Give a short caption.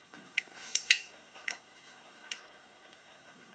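Irregular sharp metal clicks and clinks of a hand wrench and parts being worked on an engine's cylinder head.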